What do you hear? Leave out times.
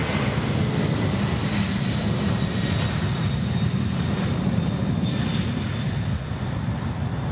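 Boeing 747-8F freighter's four GEnx jet engines.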